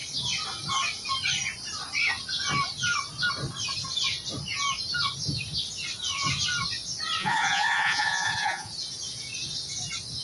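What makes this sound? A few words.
rooster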